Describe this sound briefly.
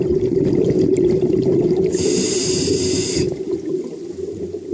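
A diver's breathing heard underwater.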